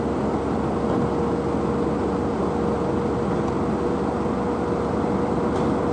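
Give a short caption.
Steady city street background noise, a low even rumble with no distinct events.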